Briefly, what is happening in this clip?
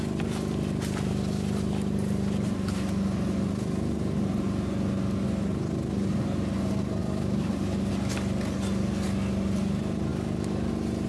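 A steady low mechanical hum, like an engine running.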